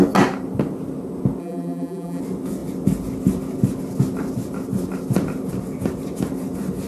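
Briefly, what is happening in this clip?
Plastic Play-Doh Fun Factory press being handled on a stone table top.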